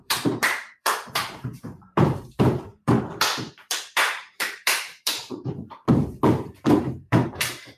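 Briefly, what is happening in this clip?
Two people doing a throw-clap-jump drill with tennis balls on a wooden floor.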